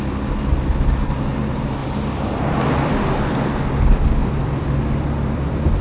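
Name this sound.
fire engine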